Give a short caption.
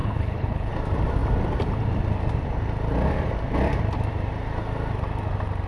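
Dirt bike engine running while the bike rides a rough dirt trail, under a heavy low rumble on the helmet camera's microphone. The engine note swells and dips several times with the throttle.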